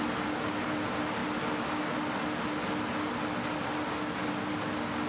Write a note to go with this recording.
Akademie der Künste; aircondition